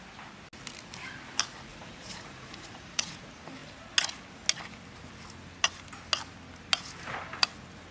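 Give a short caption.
A utensil clinking and scraping against a bowl while seasoning is mixed into freshly sliced pickled vegetables.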